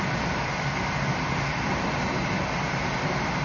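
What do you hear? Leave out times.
PKP Intercity TLK passenger train running at speed, heard at the rear of its last coach: a steady rumble and hiss of wheels rolling on the rails, with a faint steady whine above it.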